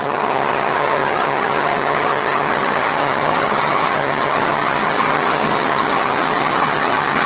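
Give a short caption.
Diesel engines of a line of farm tractors, modern John Deeres and older models, driving slowly past one after another; a steady, continuous engine sound with no clear gaps between machines.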